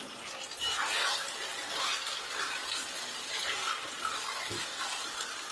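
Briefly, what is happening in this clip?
Black spatula stirring halved boiled eggs and boiled potatoes through thick masala frying in a stainless steel pan: a faint sizzle with irregular scrapes and soft knocks of the spatula against the pan.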